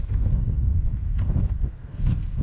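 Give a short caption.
Wind buffeting the microphone on a small skiff, with water lapping against the hull and scattered light knocks.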